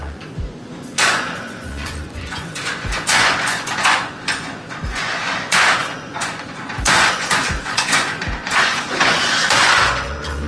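Folding wire dog crate being set up: its metal wire panels rattle and clank against each other, with about half a dozen sharp clanks spread through.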